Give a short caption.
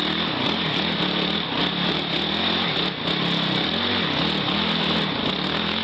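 Kawasaki KFX450R quad's single-cylinder four-stroke engine being ridden hard, revving up and down again and again.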